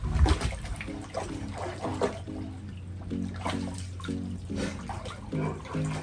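Water splashing and sloshing in a shallow foldable dog pool as a Rottweiler wades and paws through it, in irregular splashes.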